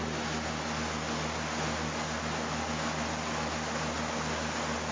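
Motorboat engine running steadily at speed, heard from on board, a low even drone under a constant rush of wind and water.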